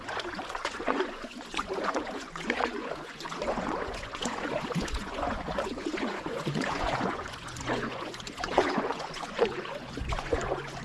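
Kayak paddling: irregular splashing and dripping of water off the paddle blades as the kayak moves along a slow stream.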